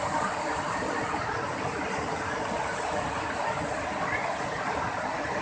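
Steady rushing of a waterfall, white water cascading over rock ledges.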